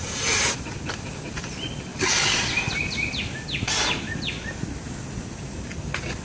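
A bouldering climber's short, hissing exhalations, three of them, as he pulls through moves on an overhang. Small birds chirp briefly between the second and third breaths, and there is a single sharp tap about six seconds in.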